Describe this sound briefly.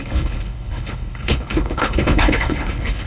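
Handling noise from a painting being repositioned on a wooden studio easel.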